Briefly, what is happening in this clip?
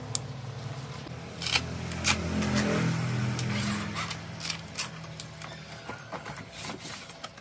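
Nylon straps and plastic buckles of a rooftop cargo bag being handled on car roof crossbars: several sharp clicks and rustles of the fabric bag.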